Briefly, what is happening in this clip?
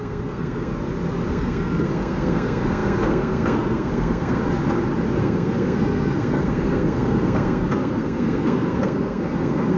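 New York City subway train rolling past the platform and out of the station: a steady rumble of wheels and running gear, with many sharp clicks as the wheels cross rail joints.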